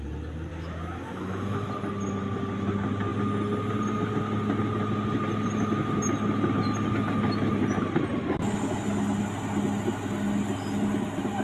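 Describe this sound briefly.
Caterpillar D6R XL crawler dozer running under load: the diesel engine runs steadily while the steel tracks clank and squeal.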